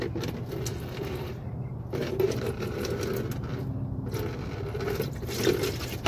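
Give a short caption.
Engine oil draining from the oil pan's drain hole and splashing into a plastic bucket.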